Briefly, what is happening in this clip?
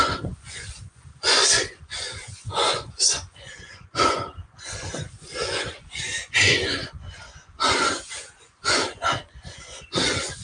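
A man breathing hard from the exertion of kettlebell squats.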